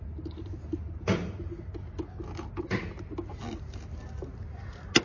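Hands handling a plastic Deutsch-style connector and MAP sensor, with light taps and scrapes over a low steady hum, then one sharp click about four and a half seconds in as the plug snaps onto the sensor.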